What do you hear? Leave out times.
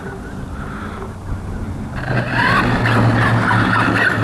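A 6S electric Arrma Kraton RC monster truck driving across a grass lawn.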